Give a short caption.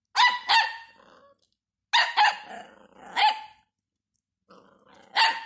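Dachshund puppy yapping: seven short, high-pitched barks in three quick clusters, with low growling between them.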